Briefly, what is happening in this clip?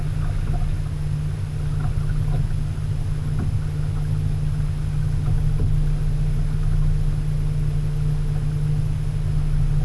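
Steady low hum of a small boat's motor running at low speed.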